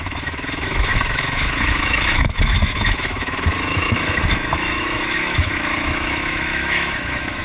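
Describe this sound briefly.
Yamaha dirt bike engine running on a trail ride, its pitch rising and falling as the throttle opens and closes. Frequent short knocks and rattles come from the bike bouncing over rough ground.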